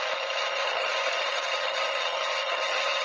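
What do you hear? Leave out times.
Welding on a steel trommel drum: a steady machine whine over a hiss.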